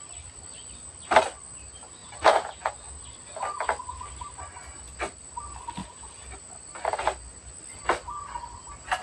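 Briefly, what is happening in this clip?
A steady high insect drone runs throughout, with short bird chirps.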